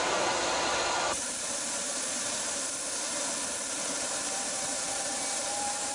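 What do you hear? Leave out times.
Narrow gauge steam locomotive letting off steam.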